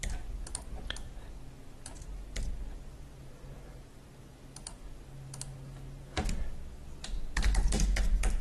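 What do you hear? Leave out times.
Scattered computer mouse clicks and keyboard key presses.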